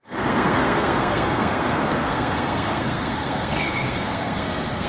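Steady street traffic noise, an even rush of passing vehicles. The sound drops out for a split second at the very start.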